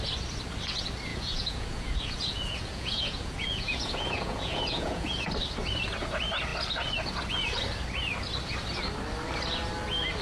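Duckling peeping: a steady run of short, high peeps, two or three a second, with a single sharp knock about halfway.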